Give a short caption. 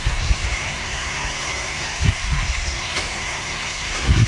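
Corded electric horse clippers buzzing steadily while trimming the hair on a horse's head and around its ears. A few short low thumps stand out over the buzz.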